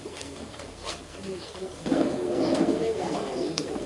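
Pigeon cooing, starting about two seconds in, over faint background voices.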